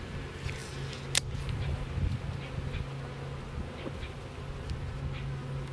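Swarm of Russian honeybees buzzing, a steady low hum, with a sharp click about a second in and a few faint ticks from handling.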